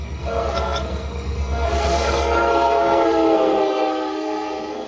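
Norfolk Southern diesel locomotives passing close by, their horn sounding one long chord from about half a second in. The horn is loudest as the units go past and sags slightly in pitch as it fades, over a low, pulsing engine rumble.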